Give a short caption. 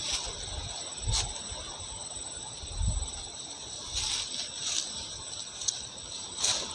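Insects trilling in a steady high-pitched chorus, over scattered crackling footsteps and rustling as someone pushes through dry grass and brush.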